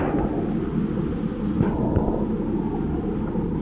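Steady background noise of a room with no voices, broken by a few small clicks and knocks.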